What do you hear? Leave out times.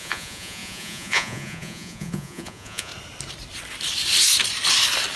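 A sheet of A4 paper being folded and handled by hand on a cutting mat: soft rustling and sliding.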